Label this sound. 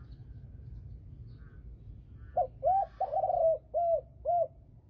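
spotted dove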